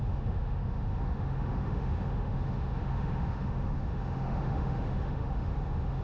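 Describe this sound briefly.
Engine of a moving road vehicle running at a steady pace, a low even hum under road and wind noise.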